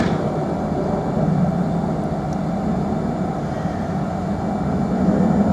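Class 66 diesel-electric freight locomotive approaching, its engine giving a steady low rumble. A brief sharp swish, falling in pitch, cuts in just after the start.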